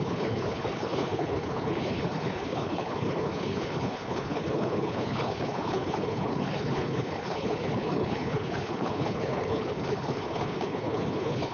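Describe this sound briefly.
Two long blasts of a diesel locomotive's multi-tone horn.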